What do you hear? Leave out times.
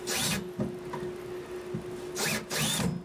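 Power drill driving big SPAX wood screws through a subwoofer's mounting flange.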